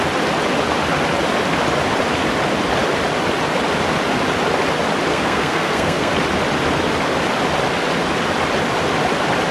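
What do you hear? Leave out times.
Small rocky brook running over stones and a low cascade, a steady even splashing of water.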